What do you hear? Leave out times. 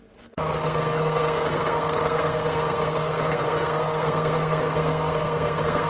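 Drill press motor running while drilling into steel.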